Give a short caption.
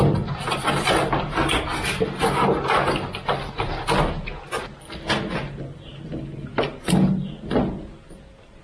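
Plastic clicks, knocks and rattles from a top-loading washing machine's control panel being opened and its control board handled and unscrewed.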